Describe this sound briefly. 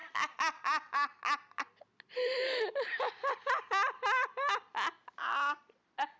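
A person laughing hard in several fits of quick, pulsing laughs with short gaps between them, ending in two longer, drawn-out laughs.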